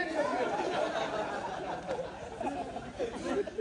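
Only speech: several voices talking over one another, with no clear gap.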